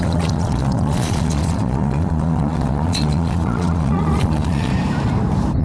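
Water pouring and dripping off a wire crab pot as it is hauled out of the water, then clattering as the pot is set down on the dock, over a steady low rumble of wind on the microphone. A few short bird calls come through about the middle.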